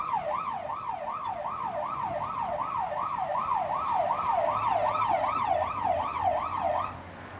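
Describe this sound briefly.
Ambulance siren on the yelp setting.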